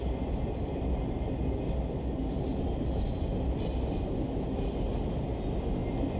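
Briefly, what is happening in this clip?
Autorack freight cars rolling past on steel wheels.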